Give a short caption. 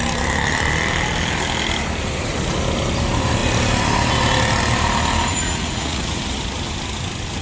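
Street traffic.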